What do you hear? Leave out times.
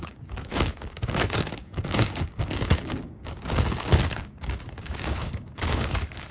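Clear plastic bag crinkling and rustling as it is pulled off a stainless steel drain strainer.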